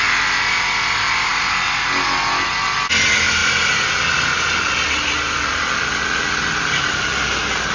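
Corded reciprocating saw cutting through a car's metal exhaust pipe to remove the muffler, running steadily with a sudden change in tone a little over two and a half seconds in.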